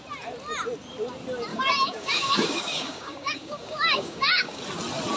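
Small waves breaking and washing up a sandy shore, with children's high-pitched calls and squeals from the water, loudest in short bursts near the middle and about four and a half seconds in.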